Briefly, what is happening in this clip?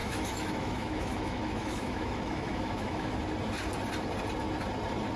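Fire apparatus diesel engine idling steadily.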